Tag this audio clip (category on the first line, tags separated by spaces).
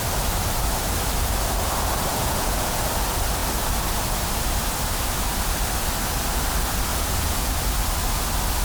Soundscapes > Nature
soundscape raspberry-pi meadow field-recording alice-holt-forest nature phenological-recording natural-soundscape